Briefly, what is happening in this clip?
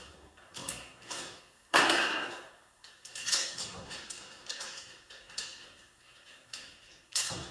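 Bolts, nuts and hand tools clinking and knocking against a metal tube frame and a table top as bolts are fitted by hand: a run of irregular clicks and knocks.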